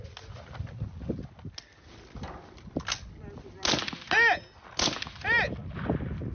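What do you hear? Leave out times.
A shot-timer beep.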